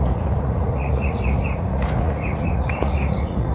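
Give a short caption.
Small birds chirping in quick groups of three to five short, high notes, repeating throughout, over a steady low rumble, with a few sharp ticks.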